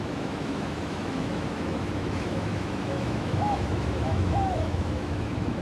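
1988 TAT model CFA2PC ceiling fan running steadily: an even whoosh of air from the spinning blades with a faint steady motor hum.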